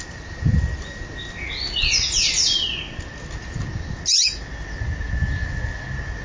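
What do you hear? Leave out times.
Female yellow-bellied seedeater (papa-capim) calling: a few sharp high single notes and several quick clusters of thin chirps, with wing flutters and hops on the cage perch. A faint steady high tone runs underneath.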